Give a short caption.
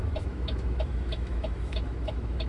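Heavy diesel truck engine idling as a steady low rumble.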